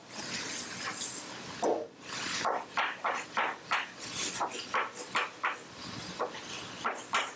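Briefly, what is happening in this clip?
Chalk writing on a blackboard: a quick, uneven run of sharp taps with short scratchy strokes between them as characters are written.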